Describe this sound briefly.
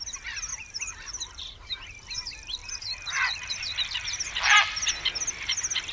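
Wild birds calling at a waterside: a busy run of short, high chirps.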